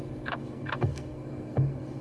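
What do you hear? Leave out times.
A steady low hum starts suddenly.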